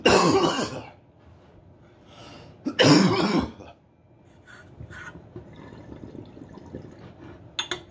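A man coughing hard twice, each fit about a second long, on harsh smoke from a bong hit. A few light glass clicks follow near the end as the bong's pieces are handled.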